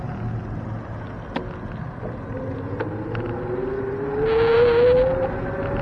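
A motor vehicle accelerating nearby, its engine pitch rising steadily over about three seconds and loudest near the end, over a steady rumble of road and wind noise, with one sharp click about one and a half seconds in.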